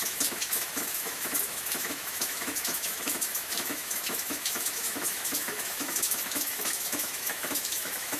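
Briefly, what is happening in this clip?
Heavy rain, with hail giving way to it, coming down fast onto a concrete patio and a dirt yard. It makes a dense, even spatter of countless small hits.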